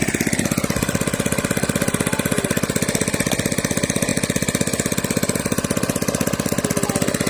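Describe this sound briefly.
Engine of a water pump running steadily with a rapid knocking beat as it pumps water out of a pond.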